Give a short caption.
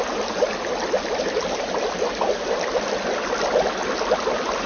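Bath water bubbling and gurgling steadily, with many small bubbles popping.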